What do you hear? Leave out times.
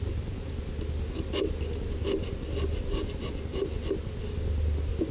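A metal hive tool scraping and clicking against the wooden frame lugs of a beehive, scraping off propolis so a plastic frame spacer will fit. It makes a handful of short scrapes and taps.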